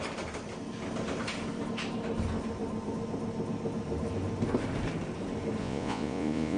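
Hankai Tramway streetcar running along the track: a steady rumble of wheels and motor hum, with several knocks from the wheels and a slightly rising whine near the end.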